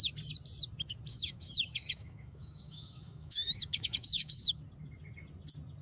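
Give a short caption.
Female olive-backed sunbird calling: sharp, high chips repeated in quick series, broken by stretches of rapid twittering.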